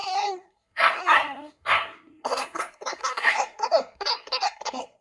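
A dog barking and yapping in play in a run of short calls, coming thick and fast in the middle, with a baby laughing.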